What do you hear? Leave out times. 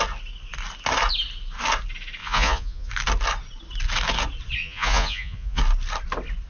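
Kitchen knife chopping ripe bananas, peel and all, on a wooden plank.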